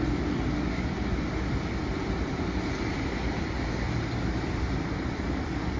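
Diesel engine of a Mercedes-Benz O500RSDD double-decker coach (Marcopolo Paradiso G8 1800 DD) running steadily as the coach pulls slowly away, a low rumble under an even hiss.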